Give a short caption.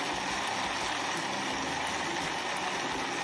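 Countertop blender running steadily at full speed, blending ice and frozen strawberries, raspberries and blueberries into a smooth frappé.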